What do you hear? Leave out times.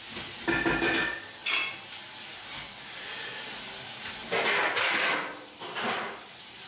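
Sausages, onion and red peppers sizzling as they fry in a steel pot, with a wooden spatula stirring and scraping and pot and utensils knocking and clattering several times.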